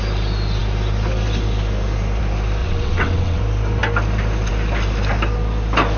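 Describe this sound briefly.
Hitachi hydraulic excavator's diesel engine running steadily under load, with irregular scrapes and knocks as the bucket presses and drags across wet mud.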